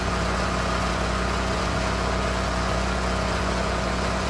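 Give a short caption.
John Deere GX345 lawn tractor's Kawasaki V-twin engine running steadily at an even speed, just after starting up, heard close by.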